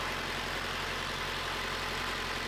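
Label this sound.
boat engine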